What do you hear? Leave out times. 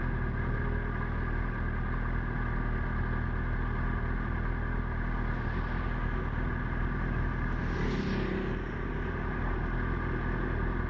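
Honda CB600FS Hornet's inline-four engine idling steadily.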